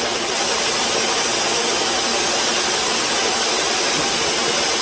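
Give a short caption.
Central Machinery benchtop belt sander running steadily while the zebrawood handle scales of a pocket knife are sanded down on its belt.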